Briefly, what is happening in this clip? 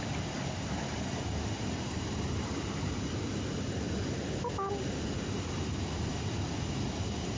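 Steady rushing of falling and flowing waterfall water.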